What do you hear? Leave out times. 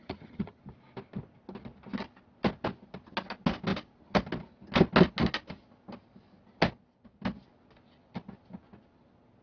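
Wooden rocking-chair parts knocking and clicking together as they are fitted by hand, tenons going into mortises.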